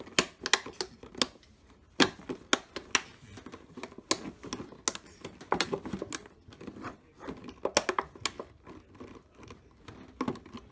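An empty plastic drink bottle crackling and popping as a Shih Tzu bites and paws at it. There are irregular sharp cracks, several a second, which thin out near the end.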